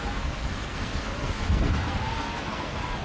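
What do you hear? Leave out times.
Emergency vehicle siren sounding over a steady wash of wind and water noise, first as slow rising wails.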